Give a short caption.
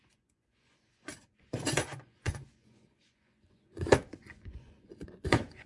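Kitchen knife cutting a green bell pepper on a plastic cutting board: irregular sharp knocks of the blade and the pepper on the board, with short scrapes in between.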